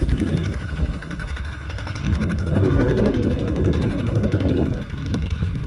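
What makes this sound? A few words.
tractor engine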